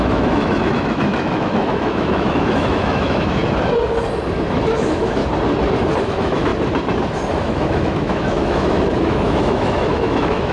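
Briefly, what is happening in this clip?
Freight train cars rolling past at a level crossing: a steady rumble of the train with the clatter of wheels clicking over the rail joints.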